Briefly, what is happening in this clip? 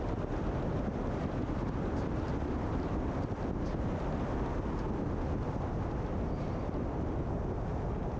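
Steady road and wind noise from a moving car, an even rush with no breaks.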